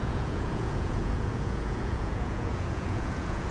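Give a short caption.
Busy city street traffic on wet roads, a steady wash of passing cars and buses.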